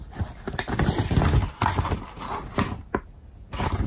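Sheets of a paper instruction manual being handled, rustling and flapping in the hands, with scattered small taps and a brief lull a little after three seconds in.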